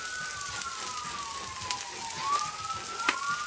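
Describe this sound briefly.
An emergency-vehicle siren wailing, falling slowly and rising again, over the steady hiss of onions sizzling on a hot flat-top griddle, with a few sharp spatter pops.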